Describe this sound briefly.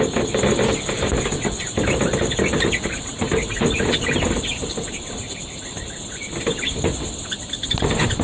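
A flock of budgerigars chattering: a continuous stream of quick chirps and clicks.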